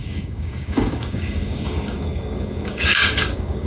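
Stanley heavy-duty staple gun being opened for reloading: a light click about a second in, then a short, sharp metallic snap and rasp about three seconds in.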